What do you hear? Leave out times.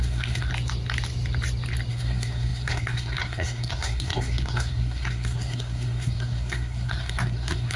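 A cat licking Churu paste treat from a shallow ceramic dish: faint, irregular wet lapping clicks.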